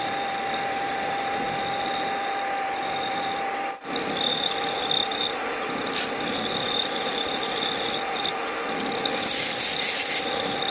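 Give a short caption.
Metal lathe running with a rotating cutter in its spindle milling a slot into a metal workpiece held in a chuck on the cross slide: a steady whine from the machine under a continuous scraping of the cut.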